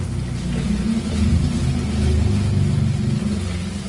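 Oyster chilli fry sizzling in a non-stick kadai as it is stirred with a silicone spatula, under a low rumble that swells in the middle and is the loudest part.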